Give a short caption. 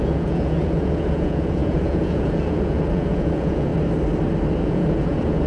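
Steady in-cabin noise of a Boeing 737-700 flying at altitude: the even drone of its CFM56 turbofan engines and the rush of air past the fuselage, heard from a window seat inside the cabin. The sound is low-pitched and unchanging.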